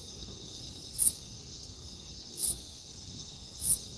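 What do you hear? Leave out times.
Night insect chorus: a steady high drone of crickets.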